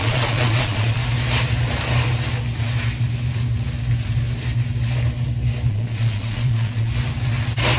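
Thin plastic shopping bag rustling and crinkling as it is handled and pulled over a hand as a makeshift glove, over a steady low hum.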